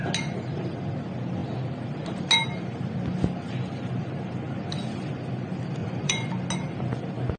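Metal spoon clinking against a glass bowl while stirring flour, sugar and water into batter. There are about five sharp, ringing clinks spread through the stirring, the loudest about two seconds in.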